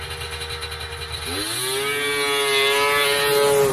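Polaris Indy 650 three-cylinder two-stroke snowmobile engine with triple expansion-chamber pipes running steadily, then snapped to full throttle about one and a half seconds in: the pitch climbs fast and holds high before the throttle is chopped just before the end. It revs out crisp with no bog, the sign of a carburetor tune the owner calls spot on.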